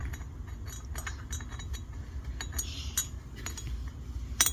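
Light metallic clicks and clinks as a steel intake valve is slid into its guide in a Honda GX160 aluminium cylinder head and touches its seat, with one sharper click near the end. A steady low hum sits underneath.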